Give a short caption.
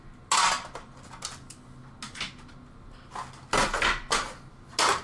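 Trading-card boxes and a metal tin being handled at a counter: a run of sharp clicks, taps and knocks.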